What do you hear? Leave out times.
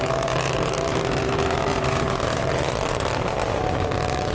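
Antares rocket's first-stage engines heard from miles away during liftoff and ascent: a loud, continuous rumbling roar with crackle running through it.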